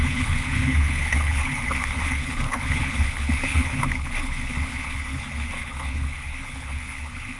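Wind buffeting the microphone in a low, gusty rumble over rushing water, as a sailing yacht drives through rough seas. The sound slowly fades over the last few seconds.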